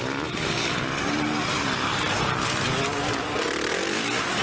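Several motocross dirt bikes running on a dirt track, their engines revving up and down in overlapping waves as riders accelerate and back off.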